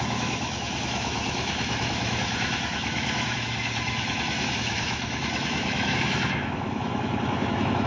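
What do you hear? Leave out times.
Homemade engine-driven circular sawmill running steadily, its large blade ripping mahogany boards. The hiss of the cut swells and fades several times as boards are pushed through and the blade runs free between passes.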